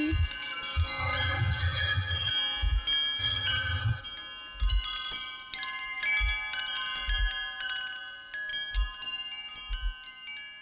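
Wind chimes ringing, many overlapping bell-like tones, with low soft thuds beneath that come about once a second at first and grow sparser. The whole sound dies away over the last few seconds.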